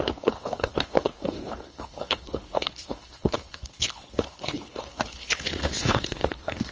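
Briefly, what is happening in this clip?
Close-miked chewing of flaky layered pastry with whipped cream and strawberries: a dense run of small crunches and wet mouth clicks.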